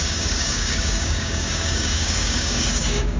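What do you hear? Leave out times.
Fiber laser cutter cutting 1/2-inch carbon steel plate: a steady hiss of the cut and its gas jet over a low machine hum.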